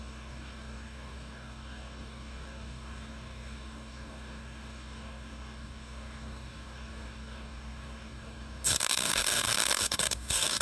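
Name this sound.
MIG welder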